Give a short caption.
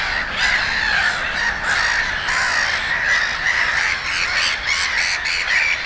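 Black-headed gulls calling: a steady chorus of many overlapping calls with no pauses, as from a flock or colony.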